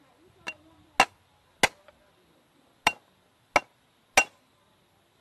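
Flat of a cleaver smashing garlic cloves against a wooden chopping board: six sharp knocks, three in quick succession, a pause of about a second, then three more.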